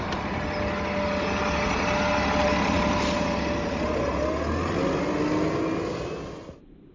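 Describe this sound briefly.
City bus engine running close by.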